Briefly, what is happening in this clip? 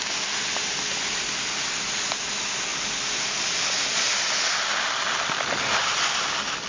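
Gum arabic granules pouring from a plastic bag into a plastic tray.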